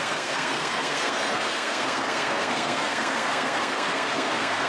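Hailstorm: hail and heavy rain pelting down in a dense, steady hiss.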